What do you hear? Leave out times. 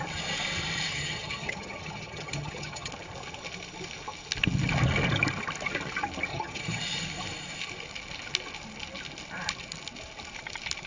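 A scuba diver's regulator breathing underwater.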